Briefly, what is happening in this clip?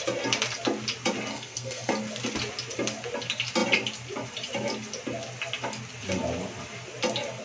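Sliced garlic sizzling and crackling in hot oil in a nonstick frying pan, with a slotted spatula scraping and tapping against the pan as it is stirred.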